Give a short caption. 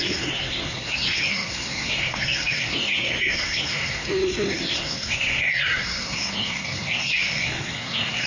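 Woodland ambience: many small birds giving short, downward-sliding chirps over a steady, high-pitched insect drone.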